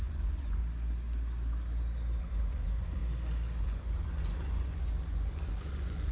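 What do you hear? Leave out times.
Steady, deep engine hum that holds one even pitch throughout, like a large engine left idling.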